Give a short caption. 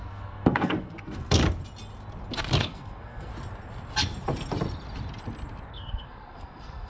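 Wooden roof battens being struck and prised off the rafters with a hand tool.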